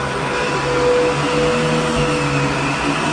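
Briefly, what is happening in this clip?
Filter Queen Majestic canister vacuum running on high speed while its floor nozzle is worked over carpet. It gives a steady motor hum and whine, with part of its pitch wavering slightly.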